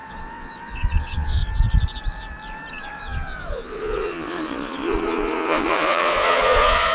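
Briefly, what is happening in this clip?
DJI FPV drone's motors and propellers whining at a steady pitch.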